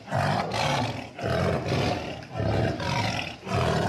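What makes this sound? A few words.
tiger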